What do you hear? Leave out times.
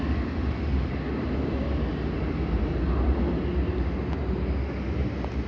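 Munich U-Bahn train running out of an underground station.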